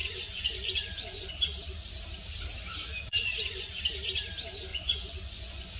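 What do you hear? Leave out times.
Outdoor natural ambience of birds calling.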